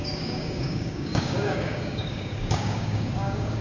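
A volleyball being struck during a rally, with two sharp hits about one and a half seconds in and again just under three seconds in. Brief high squeaks and players' voices sound around them.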